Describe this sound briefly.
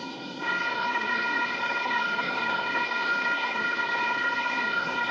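Steady rain hiss.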